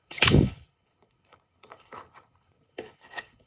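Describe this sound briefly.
Leatherworking handling sounds on a cutting mat over a wooden bench.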